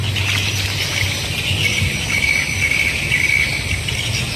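Insects chirping in a steady high-pitched chorus that swells and fades in short stretches, over a steady low rumble.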